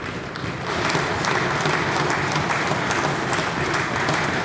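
Members of a legislative chamber applauding: a dense crowd of hand claps, briefly softer at the start, then steady.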